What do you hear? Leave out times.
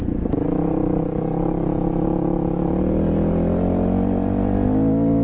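Dual-sport motorcycle engine running under way on a dirt trail, its pitch rising and falling with the throttle.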